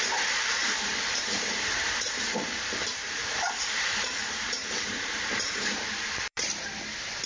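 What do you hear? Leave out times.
Chopped vegetables sizzling in a wide pan over an open fire, with a metal spatula scraping and tapping against the pan in irregular strokes as they are stirred.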